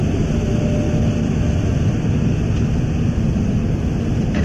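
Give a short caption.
Steady low diesel engine drone of a Hitachi ZX350 excavator at work, with an articulated dump truck's engine running alongside.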